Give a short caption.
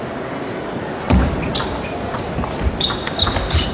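Table tennis rally.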